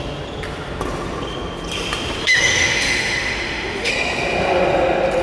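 Badminton rally in a large hall: rackets striking the shuttlecock in short knocks, with one loud, sharp hit about two and a half seconds in that rings on briefly in the hall.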